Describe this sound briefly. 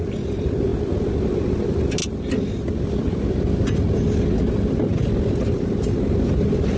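Side cutters snipping the excess tails off plastic zip ties.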